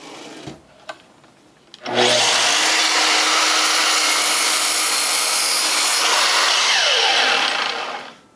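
Makita sliding mitre saw switched on about two seconds in and running loud and steady as its blade is brought down through a wooden board. Near the end the motor is released and spins down with a falling whine, followed by a few light knocks.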